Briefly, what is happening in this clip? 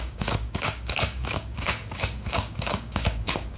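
A deck of oracle cards being shuffled by hand: a long run of quick, crisp card clicks and flicks.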